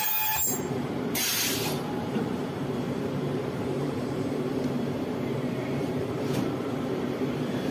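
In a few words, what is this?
ultrasonic welder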